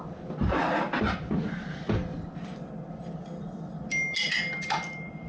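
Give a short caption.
Glass beer bottle being handled and opened: a few clicks and short rushes of noise.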